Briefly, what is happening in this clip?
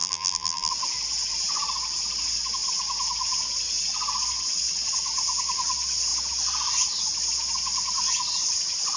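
Taiwan barbet calling.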